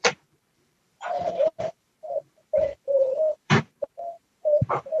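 A bird cooing in a run of short, slightly wavering phrases, interspersed with a few sharp clicks.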